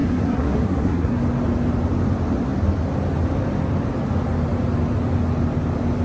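Paint booth ventilation fans running: a steady rush of moving air with a low rumble and a constant hum.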